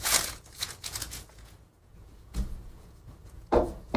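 Foil wrapper of a Panini Prizm football hobby pack being torn open and crinkled for about the first second and a half. Then a few short knocks as the cards are taken out and handled.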